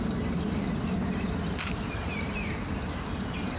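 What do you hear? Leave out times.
Outdoor woodland ambience: a steady high-pitched drone of insects, with small birds calling now and then. A handful of sharp clicks stand out.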